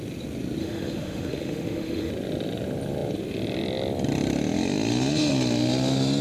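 Quad (ATV) engines: a faint low rumble at first, then about halfway through one engine grows louder and revs up, dips briefly and climbs again to a steady high pitch, as a quad accelerates on the run-up to a dune jump.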